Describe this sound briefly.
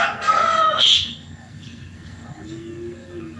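Outdoor birdsong.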